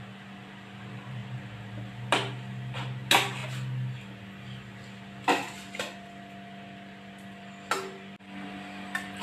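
A metal slotted spoon knocking and scraping against an iron kadhai as fried bitter gourd and onion are stirred into masala, with about five sharp clanks at uneven gaps. A steady low hum runs underneath.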